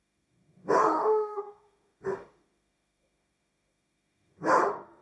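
Basset hound baying: three loud calls, the first drawn out for nearly a second about half a second in, a short one a moment later, and another near the end.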